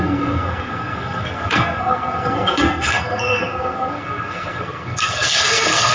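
Two sharp clicks about a second apart, then, near the end, a batter-coated vegetable bread roll going into hot oil in a kadhai and sizzling steadily as it starts to deep-fry.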